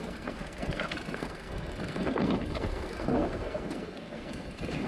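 Mountain bike on a rough trail descent: steady wind rumble on the camera microphone mixed with tyre crunch and rattle, louder in a few surges.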